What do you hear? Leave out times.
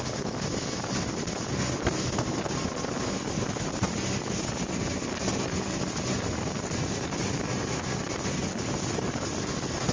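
Small fishing boat on the sea: a steady mix of engine, water noise and wind buffeting the microphone.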